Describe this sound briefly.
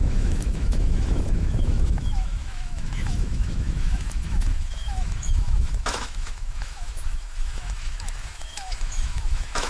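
Wind rumbling on the camera microphone outdoors, with footsteps scuffing in loose sand and a couple of louder thumps early on.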